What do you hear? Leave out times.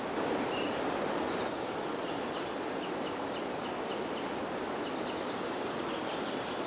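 Mountain stream rushing steadily over a small waterfall onto rocks, with small birds chirping and trilling now and then above the water noise.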